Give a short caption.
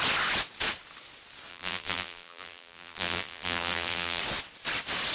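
Stihl chainsaw cutting into a fresh pine log, loud stretches of cutting broken by short lulls.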